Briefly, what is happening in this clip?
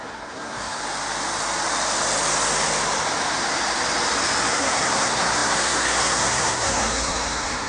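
Road traffic on wet asphalt: a truck running as it pulls away.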